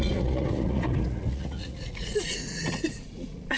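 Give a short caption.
A car driving off the road through snow, its body rumbling, with a few sharp knocks later on as it hits something.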